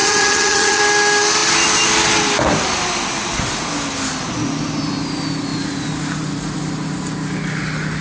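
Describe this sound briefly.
CNC router spindle milling Dibond aluminium composite sheet, a steady high whine with dust extraction running.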